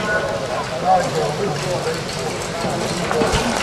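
Hoofbeats of a trotting harness horse drawing a sulky over grass, with faint voices in the background.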